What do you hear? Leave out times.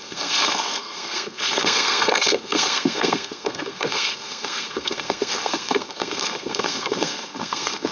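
Knocks and clicks of gear being handled on a kayak.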